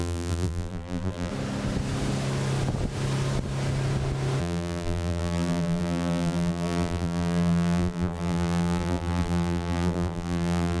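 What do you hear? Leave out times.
Outboard motor of a pontoon boat running at cruising speed: a steady drone over the rush of wind and wake water.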